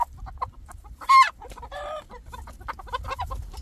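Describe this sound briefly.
Chickens clucking as they come out of a coop.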